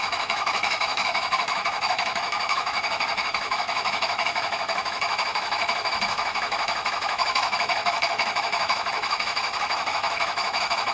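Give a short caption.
Märklin 16051 compound twin-cylinder horizontal stationary steam engine running steadily on live steam: a fast, even mechanical chatter of the pistons and valve gear mixed with the hiss of exhausting steam.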